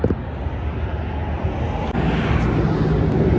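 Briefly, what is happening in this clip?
Outdoor road traffic.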